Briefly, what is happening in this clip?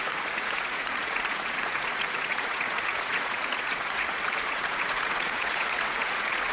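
Large concert-hall audience applauding steadily.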